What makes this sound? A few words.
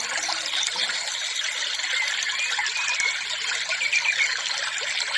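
running water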